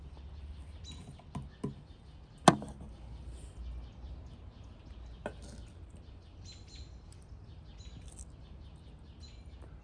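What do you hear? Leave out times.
Scattered sharp clicks and taps of kitchen utensils against plates and the table while food is handled and laid on flatbread.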